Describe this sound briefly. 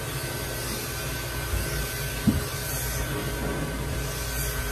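Andis two-speed pet clipper with a clipper-vacuum hose attached, running steadily as it trims a long-haired cat's coat through a comb attachment while the hose sucks up the clipped fur: a constant rushing hum with a steady whine.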